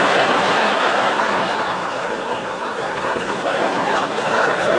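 A large audience laughing: a loud burst that starts all at once and slowly eases off.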